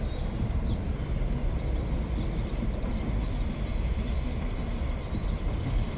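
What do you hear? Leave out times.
Outdoor ambience: a steady low rumble of open-air noise with small birds singing, several short chirps, quick trills and rising whistles.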